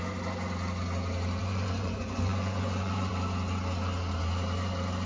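Engine-swapped C8 Corvette idling with a deep, steady note, with a short bump in level about two and a half seconds in.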